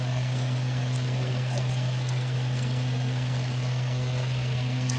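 Steady low hum with an even hiss, room or equipment noise with no speech over it. A few faint soft ticks come through as a crochet hook and yarn are worked.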